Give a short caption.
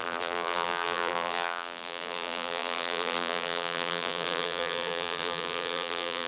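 Light propeller airplane's piston engine running.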